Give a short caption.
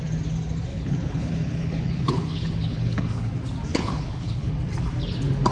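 Tennis ball being hit back and forth in a rally.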